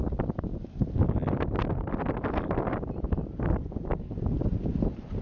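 Wind buffeting the camera's microphone: a loud, uneven rumble with crackles.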